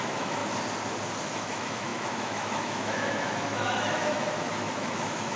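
Steady, even background noise in a room, with a marker writing on a whiteboard giving a few faint short squeaks in the middle.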